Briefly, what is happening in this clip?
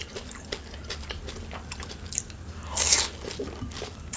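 Close-miked crunching and chewing of pani puri: crisp hollow puri shells filled with spicy water crack between the teeth, and wet chewing follows.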